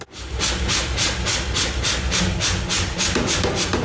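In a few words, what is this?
power hammer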